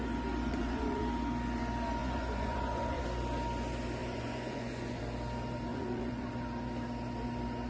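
Electric blower fan running with a steady hum, two held tones over a low rumble.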